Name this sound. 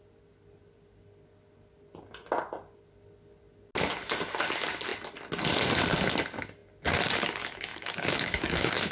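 plastic bag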